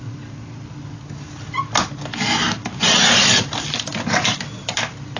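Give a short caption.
Sliding paper trimmer cutting patterned paper, several short hissing strokes of the blade carriage along its track, mixed with clicks and rustles of card being handled and positioned on the trimmer.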